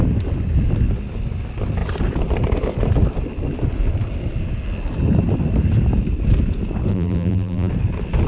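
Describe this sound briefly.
Mountain bike ridden along a dirt singletrack: wind buffeting the microphone over the uneven rumble of knobby tyres on the trail.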